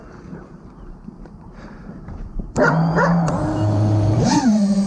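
Brushless motors of a 5-inch FPV quadcopter (F60 Pro 1950kv with T-Motor props) starting up on the ground: steady humming tones that step through pitches, then a quick jump up in pitch about a second and a half later that settles into an even idle whine. Just before the motors start, a couple of short sharp yelps.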